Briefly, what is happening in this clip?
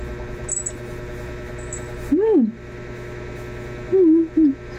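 A woman chewing kutsinta, a sticky rice cake, with small mouth clicks, over a steady electrical hum.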